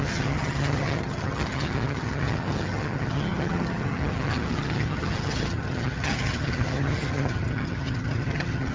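Steady low rumble of distant city street traffic, with a few faint clicks.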